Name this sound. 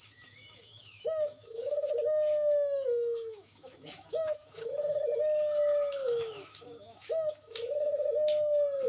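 dove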